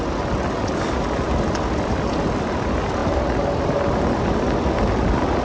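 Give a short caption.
Steady rush of wind over the microphone and tyre noise from a road bike being ridden along the highway.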